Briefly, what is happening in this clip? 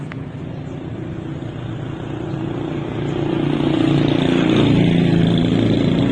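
Motor vehicles passing on a road.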